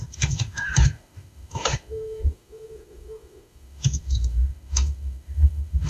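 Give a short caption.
Computer keyboard keys being typed as a password is entered: irregular quick clicks in two runs.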